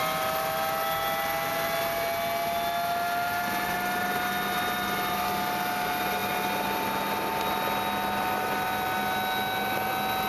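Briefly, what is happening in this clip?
Helicopter engine and rotor noise heard inside the cabin during takeoff.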